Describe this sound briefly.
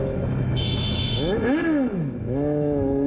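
Kawasaki Z900's inline-four engine breathing through a Race Fit aftermarket exhaust while ridden in traffic. Its pitch rises as the throttle opens and drops back when it closes, over and over, with a few sharp quick rev blips.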